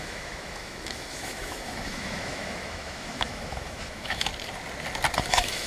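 Steady wind noise on the microphone, with a few light clicks and rustles and one sharp crackle near the end.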